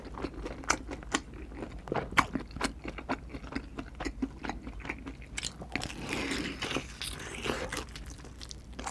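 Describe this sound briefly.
Close-miked eating of pan-fried duck bulgogi dumplings.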